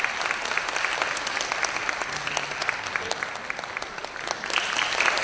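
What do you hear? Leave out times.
The ensemble's last chord dies away into the hall's reverberation.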